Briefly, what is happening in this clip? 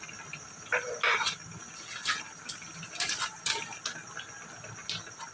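Rice porridge starting to simmer in an aluminium wok: faint, irregular pops and ticks.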